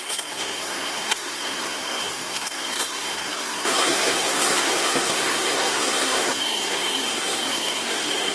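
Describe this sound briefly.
Wooden-framed bucksaw cutting through a green branch in quick back-and-forth strokes, heard in a few separate stretches, over a steady high-pitched drone.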